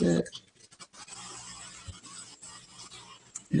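Brief voice sounds at the start, then near silence over the video call with faint scattered clicks, and speech resuming just at the end.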